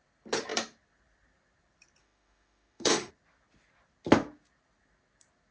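Three brief rustles of hands handling sewing thread and a needle over fabric, with quiet in between.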